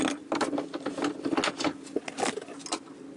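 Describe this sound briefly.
Hand work on a beech block: scattered clicks and knocks.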